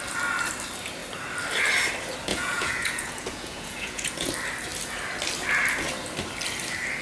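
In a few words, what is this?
hand mixing food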